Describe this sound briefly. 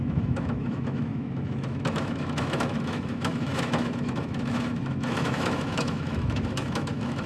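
Wind-driven rain pattering against window glass over a steady low rush of storm noise.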